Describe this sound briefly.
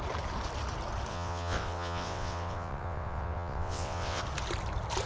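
A hooked fish thrashing and splashing at the water's surface as it is played in to the bank.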